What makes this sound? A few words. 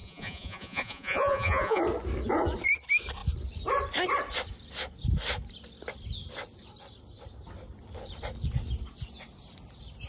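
dog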